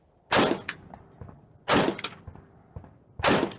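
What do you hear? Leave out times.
A string of about sixteen gunshots from a competitor's firearm, mostly fired as quick pairs.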